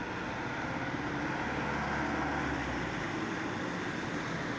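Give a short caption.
Road traffic.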